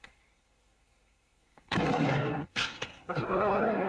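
A musket shot about two seconds in, with a second sharp crash just after, then a crowd of men shouting and whooping.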